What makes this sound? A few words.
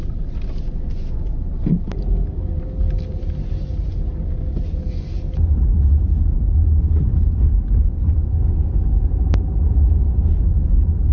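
car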